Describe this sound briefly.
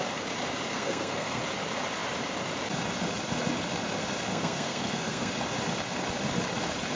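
Drymonas waterfall pouring into its rock pool: a steady rush of falling water.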